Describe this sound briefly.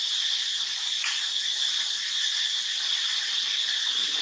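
Steady insect chorus, a constant high-pitched drone of crickets or cicadas.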